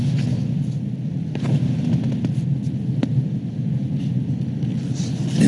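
Steady low rumble with a few sharp clicks, spaced about a second and a half apart.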